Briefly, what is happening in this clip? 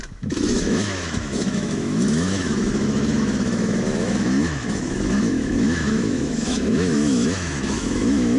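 Yamaha 250cc two-stroke dirt bike engine being ridden off-road, its revs rising and falling again and again as the throttle is opened and closed.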